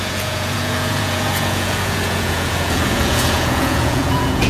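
Steady low machinery hum, like a compressor or idling motor, with one short knock near the end.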